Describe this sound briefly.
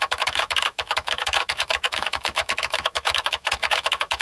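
Fast typing on a computer keyboard.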